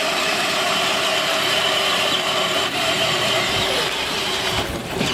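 Battery-powered Barbie Jeep ride-on toy's electric motors and gearboxes whirring steadily as it drives over grass, with a brief dip about four and a half seconds in.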